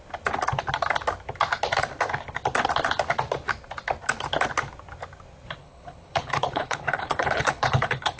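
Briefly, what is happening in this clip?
Typing on a computer keyboard: three runs of rapid keystrokes with short pauses between them.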